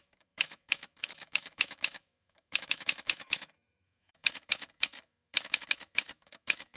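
Typewriter keys clacking in quick runs of strikes with short pauses between them, and a single bell ring about three seconds in that fades over about a second.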